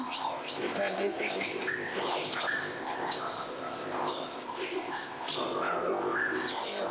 Street/ ၂၈လမ်း, Mandalay, Myanmar (Birma) - ein daw yar pagoda mandalay
ein daw yar pagoda mandalay. birma.
27 February 2020, 09:49